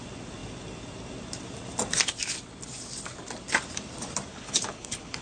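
Paper crafting supplies being handled: after a couple of quiet seconds, irregular crisp rustles and small clicks of stickers, tape and paper being picked up and placed.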